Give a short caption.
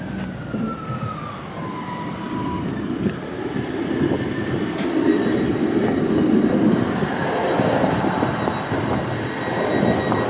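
Passenger train running into its terminus, heard from on board.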